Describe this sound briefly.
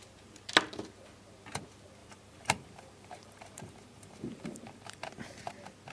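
Scattered small clicks and taps from hand wiring work: a screwdriver and wire ends at the screw terminals of a motor braking unit and its contactors.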